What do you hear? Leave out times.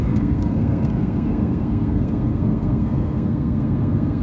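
Airbus A320 jet engines heard from inside the cabin, spooling up for takeoff.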